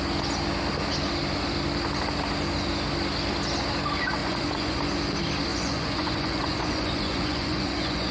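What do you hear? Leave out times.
Outdoor ambience of a steady, high-pitched insect drone, with a faint low steady hum beneath it. A few short bird chirps break in.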